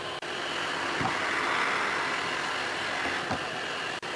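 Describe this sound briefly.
Steady background noise, like a distant machine or traffic, with a few light knocks spread through it.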